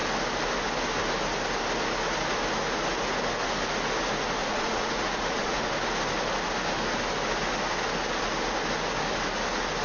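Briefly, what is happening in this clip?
Churned water rushing steadily in a ship's wake, an even, unbroken hiss.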